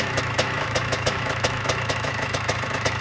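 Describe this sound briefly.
Kramer LR 410 dirt bike engine idling with an uneven, knocking beat.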